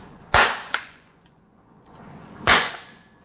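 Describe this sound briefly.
Cleaver chopping cooked chicken on a plastic cutting board.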